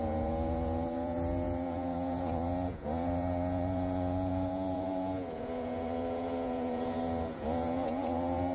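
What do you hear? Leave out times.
Small brushcutter engine driving a bicycle's rear tyre by friction.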